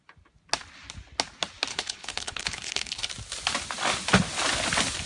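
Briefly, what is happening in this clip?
A felled tree coming down.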